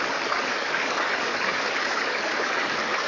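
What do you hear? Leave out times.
Whitewater river rapids rushing over and around rocks: a steady, even rush of water with no breaks or changes.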